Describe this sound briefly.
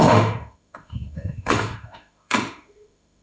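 Four sharp knocks, each dying away quickly.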